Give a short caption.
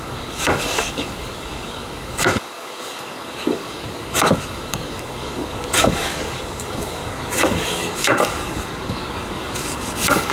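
Chef's knife chopping vegetables on a wooden cutting board.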